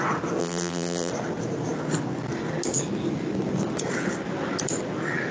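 A few faint, sharp clicks at a computer, spaced irregularly, one of them a quick double, over a steady low hiss from the microphone.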